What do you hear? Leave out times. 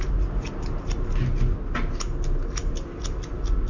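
Grooming scissors snipping a Shih Tzu puppy's hair: many short, sharp snips in quick, irregular runs over a low steady hum.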